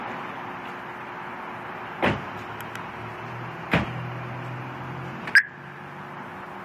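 Steady background hiss with a faint low hum, broken by three sharp knocks about a second and a half apart, the last the loudest.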